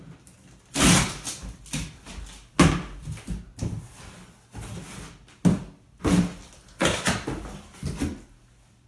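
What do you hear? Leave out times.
Sword blade hacking and scraping at a cardboard shipping box: a string of irregular knocks, thuds and scrapes.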